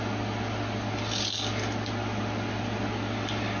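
Brief soft rustle of yellow washi tape being pressed down along the edge of a diamond painting canvas, about one and a half seconds in, over a steady low hum.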